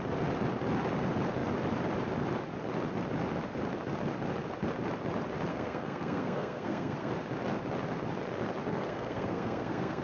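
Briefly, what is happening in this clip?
Daytime fireworks barrage: detonations so rapid and dense that they merge into one continuous loud rumble.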